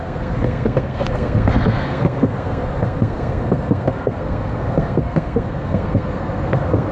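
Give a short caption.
Sector 9 longboard's wheels rolling steadily on a concrete sidewalk.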